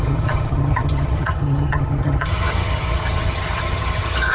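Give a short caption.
Steady low engine and road rumble inside a Kenworth T680 semi-truck cab.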